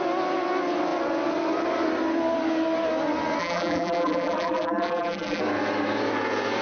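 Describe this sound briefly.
A pack of dwarf race cars running together on a dirt oval, their small motorcycle-type engines blending into one continuous drone whose pitch rises and falls as the cars go through the turns.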